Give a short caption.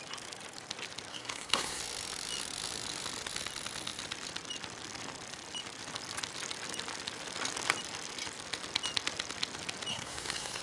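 Bonanza bicycle being ridden, its freewheel and chain ticking with many fast, fine clicks over a steady hiss.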